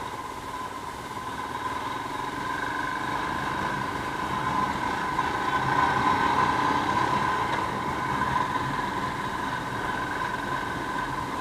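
Royal Enfield Himalayan's single-cylinder engine running as the motorcycle rides over rough dry ground. It grows louder through the middle and eases off near the end.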